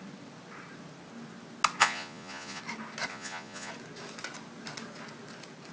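A Pomeranian's claws clicking and tapping on a hardwood floor as it moves about: two sharp knocks about one and a half seconds in, then a scatter of light, irregular taps.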